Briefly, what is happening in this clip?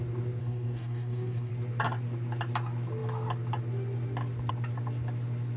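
Kitchen knife slicing a peeled green mango over a plastic bowl: scattered light clicks and taps of the blade on the fruit and the bowl. A steady low hum runs underneath.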